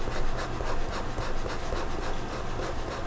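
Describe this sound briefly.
Soft flexible brush tip of a water-based Pentel Sign Pen Brush marker rubbing across paper in repeated short strokes, a steady scratchy swishing that rises and falls with each stroke.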